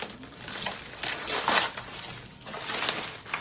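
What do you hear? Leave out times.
Newspaper wrapping crinkling and rustling as it is pulled off a bundle of bamboo-stick rockets, in irregular bursts of crackle.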